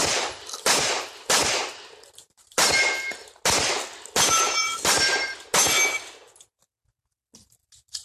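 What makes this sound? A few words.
pistol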